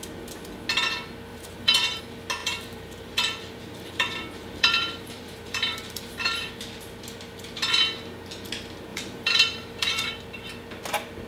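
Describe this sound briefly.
Pieces of hard-baked dog biscuit dropping into a glass Pyrex baking dish, each landing with a short ringing clink.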